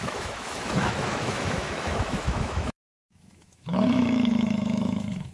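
Hippopotamus splashing through shallow water, with wind on the microphone. After a brief silence about two and a half seconds in, a bison bellows: one loud, deep roar of nearly two seconds, the loudest sound here.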